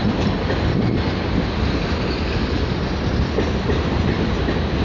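Freight cars of a passing train rolling on the rails, covered hoppers and loaded centerbeam flatcars: a steady rumble of steel wheels with a few scattered clacks.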